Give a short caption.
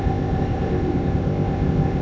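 Cabin noise of a Boeing 777-300ER climbing after takeoff, heard beside the wing: the GE90-115B engines give a steady, loud rumble with a couple of steady hums above it.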